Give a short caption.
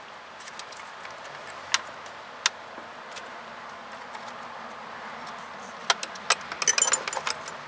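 Scattered metal-on-metal clicks and clinks of a 10 mm wrench working a brake line flare nut tight, coming in small irregular clusters over a faint steady hiss.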